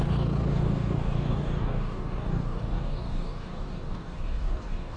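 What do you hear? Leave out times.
A motor vehicle passing on the road.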